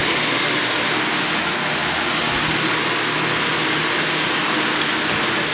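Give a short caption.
Upright vacuum cleaner running steadily as it is pushed back and forth over carpet, with slight rises and falls in the motor's airflow noise.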